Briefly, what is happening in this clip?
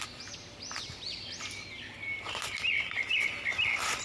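Leaves and twigs rustling and crackling as someone pushes through dense undergrowth.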